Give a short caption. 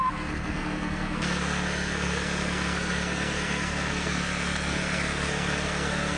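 Emergency vehicle siren rising in pitch, holding.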